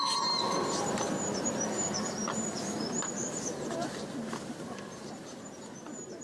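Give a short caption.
Played-back recording of woodland nature sounds.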